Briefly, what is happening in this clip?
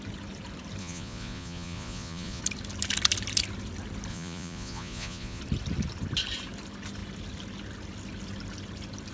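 Steady trickle of water under a low steady hum, broken by a few short splashes and knocks.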